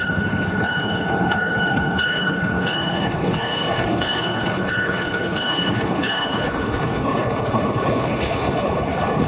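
Diesel freight locomotives running as they roll slowly up to and past the platform, with a bell dinging about three times every two seconds that stops about six seconds in. As the lead unit passes close by, a hiss and a rising whine join the engine sound.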